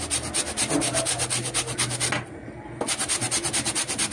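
Orange peel being rubbed over a metal hand grater, zesting into a bowl of flour: rapid, even rasping strokes, with a brief pause about two and a half seconds in before the grating resumes.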